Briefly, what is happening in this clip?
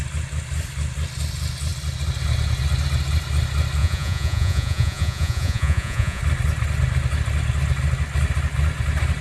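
Rock buggy's engine running with a steady low rumble as it crawls over rocks.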